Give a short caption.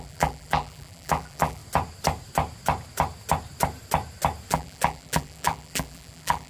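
Machete-style chopping knife striking cassava roots on a wooden board.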